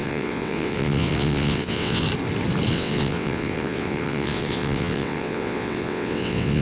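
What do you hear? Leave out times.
Wood lathe running steadily while a turning tool cuts the face of a spinning ash bowl blank. A hissing, scraping cutting noise swells and fades over several passes above the lathe's steady hum.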